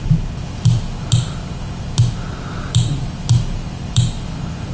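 Computer mouse buttons clicking about seven times at uneven intervals, while the Shift key is held to add to a selection.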